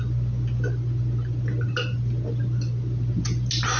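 Gulping a drink from a glass: a few faint swallow clicks over a steady low hum in the room, then near the end a sharp knock and a breathy exhale as the glass is set down.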